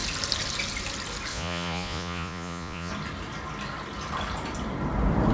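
Water running from a bath tap and dripping into the tub, with small splashy drips over a steady trickle. A low rumble swells up near the end.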